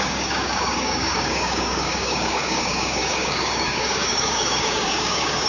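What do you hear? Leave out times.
Portable band sawmill running and cutting lengthwise through an acacia log, with a loud, steady machine noise and a faint high whine.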